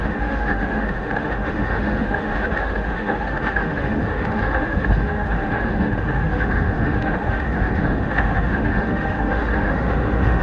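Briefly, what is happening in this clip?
Steady wind buffeting and rolling rumble picked up by a bare action camera's microphone mounted on a bicycle's handlebar while riding over paving.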